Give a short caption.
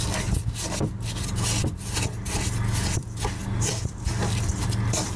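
Wooden spoon stirring a ground-beef meatloaf mixture in a stainless steel mixing bowl: irregular scraping, squelching strokes and knocks of the spoon against the bowl, over a steady low hum.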